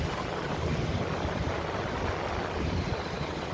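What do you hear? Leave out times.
Busy city road traffic, a steady rumble of passing vehicles, with wind buffeting the microphone.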